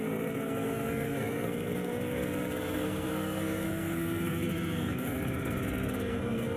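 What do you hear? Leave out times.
Kawasaki Ninja RR 150 two-stroke motorcycle engine under way, its revs climbing and dropping several times as it runs through the gears.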